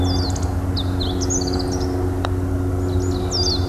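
Small birds chirping and twittering over a steady low hum, with a single sharp click about two and a half seconds in: a putter striking a golf ball.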